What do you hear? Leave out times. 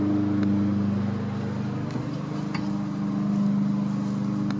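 Petrol lawn mower engine running steadily, its pitch dipping and rising slightly as it works.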